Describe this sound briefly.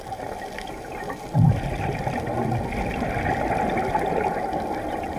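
Underwater ambient sound picked up by a diving camera: a steady, muffled rush of water noise.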